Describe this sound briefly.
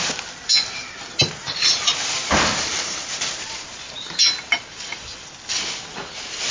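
Metal kebab skewers clinking and knocking against each other and the grill as meat is handled, many short sharp clicks scattered through, with occasional longer rustling and clattering.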